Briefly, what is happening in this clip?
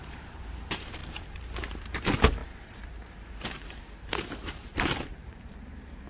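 Plastic bags, wrappers and a vinyl inflatable crinkling and rustling in irregular crackles as a hand rummages through rubbish in a bin, over a steady low rumble.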